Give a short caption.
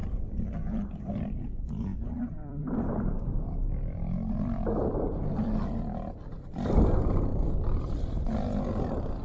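Lion and tiger roaring during a fight.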